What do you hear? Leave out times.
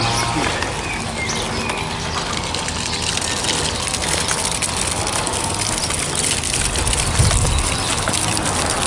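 Birds chirping and calling against a steady outdoor background.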